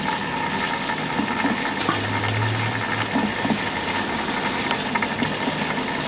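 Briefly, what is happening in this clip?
Small electric motor of a rotating display turntable humming steadily.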